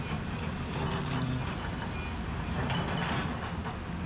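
Steady rushing of a fast river mixed with the engine of a tracked excavator working further along the bank.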